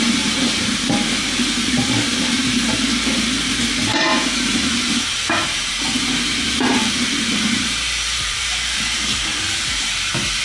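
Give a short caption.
Kitchen tap water running steadily into the sink while a pan is scrubbed with a dish brush, with a few short knocks of dishes against the sink.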